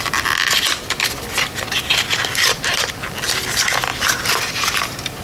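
Irregular light clicks and rustles of a small perfume sample vial and its packaging being handled and opened, with a sharper click about half a second in, thinning out near the end.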